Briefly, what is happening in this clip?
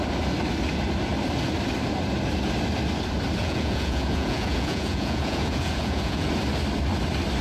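Freight train of covered hopper wagons and tank wagons rolling past at speed. Its steel wheels make a steady rolling noise on the rails.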